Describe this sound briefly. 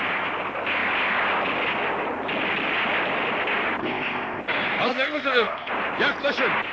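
Heavy, continuous gunfire from a film battle scene, with many rifle and pistol shots overlapping into a constant din.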